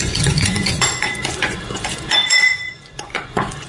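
Metal spoon stirring a thick spice masala paste in a bowl: irregular scraping and clinking against the sides. One sharper clink about two seconds in rings briefly.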